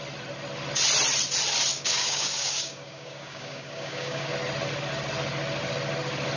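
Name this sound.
spray gun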